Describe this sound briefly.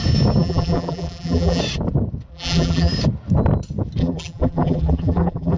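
Handheld power wrench running up M24 Hardlock nuts on the bolts of a rail fishplate joint, in three runs.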